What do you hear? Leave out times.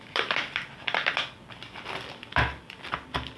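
Irregular crinkling and rustling of white zip-top packaging pouches and plastic bags being handled and opened, with a few louder crackles.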